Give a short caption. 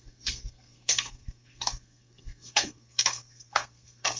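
Parrot clambering on a PVC-pipe parrot gym: a faint, irregular string of sharp clicks and taps, about ten in all, as its beak and feet grip the plastic pipe.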